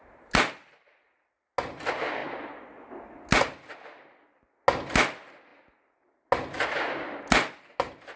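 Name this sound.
revolver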